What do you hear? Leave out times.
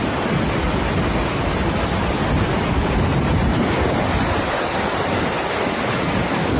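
Heavy tropical downpour with muddy floodwater rushing down a street: a steady, dense rushing noise.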